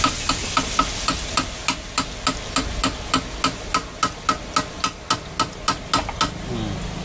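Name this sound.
ladle tapping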